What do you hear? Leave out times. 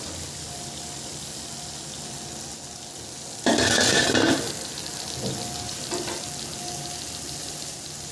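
Oil sizzling gently in a frying pan on a low flame as fried shakkar pare are scooped out with a metal slotted spoon.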